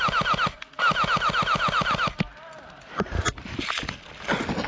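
An airsoft gun firing two fully automatic bursts close by, about ten shots a second, each shot with a short falling twang. A dull thump follows about three seconds in.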